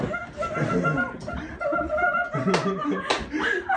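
Excited voices and laughter during a hug, with two sharp slaps near the end from hands patting a back.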